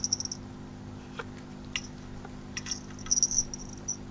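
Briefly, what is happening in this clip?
Steady low hum of a pet water fountain's pump, with scattered light taps and splashes as a kitten paws at the fountain's plastic lid and water. Short high chirping trills come a few times.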